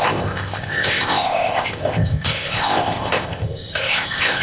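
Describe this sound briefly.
Metal spatula scraping and knocking against an aluminium kadai as chicken pieces are stirred through a thick tomato and onion masala, in irregular strokes: the kosha stage of slow frying.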